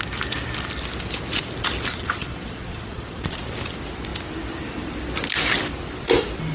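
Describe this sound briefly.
Fluffy slime being stretched, folded and squished by hand over a glass dish, making sticky clicking and popping sounds.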